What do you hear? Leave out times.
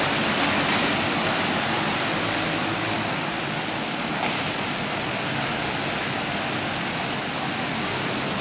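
A pack of racing karts running at speed around an indoor dirt oval, their engines blending into one loud, dense noise. A few short, louder spikes come through.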